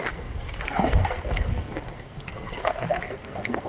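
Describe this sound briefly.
Kayak being paddled: paddle blade dipping and water splashing and dripping by the hull in irregular strokes.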